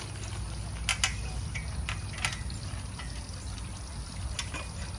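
Wind rumbling on the microphone, with scattered light clicks and gravel crunches as a sectional flagpole is walked upright by hand.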